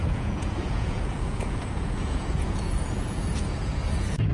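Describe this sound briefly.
Steady city traffic noise.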